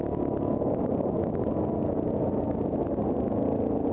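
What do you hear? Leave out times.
Yamaha Grizzly ATV engine running steadily as the quad is ridden over a rough dirt trail.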